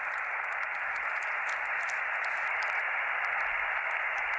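Steady mid-pitched hiss of static from a portable QRP ham radio transceiver's speaker, receiving with no station coming through.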